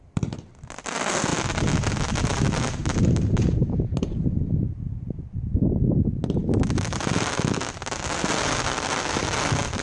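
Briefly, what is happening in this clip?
Epic Fireworks 'Swift Shift' 200-shot firework cake firing in fast strings of shots.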